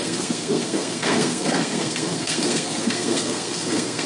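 Crackly rustling and clatter of a dish being put into a microwave oven, with one sharp knock just over a second in and a few lighter knocks after it.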